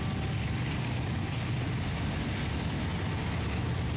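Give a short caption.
BNSF double-stack intermodal train rolling past, a steady loud rumble of well cars and wheels on the rails.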